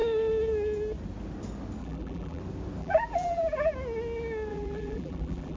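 A wolf howling twice, in long calls that fall slightly in pitch. The first howl is already under way and ends about a second in. The second starts about two and a half seconds in and slides down before it fades.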